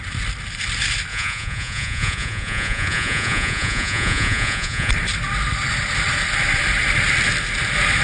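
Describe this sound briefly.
Snowboard sliding down a wind-packed slope, the board hissing and scraping over the snow, with low wind rumble on the camera microphone.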